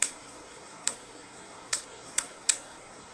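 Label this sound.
handling noise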